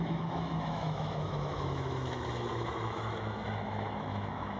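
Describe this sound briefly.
Piston engines of a low three-plane warbird formation led by a Grumman F7F Tigercat with twin Pratt & Whitney R-2800 radial engines, droning as the planes fly past and away.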